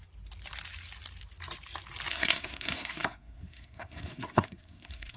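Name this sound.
slime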